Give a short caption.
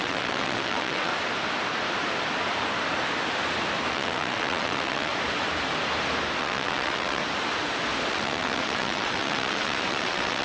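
A steam train running past, heard as a loud continuous rushing noise.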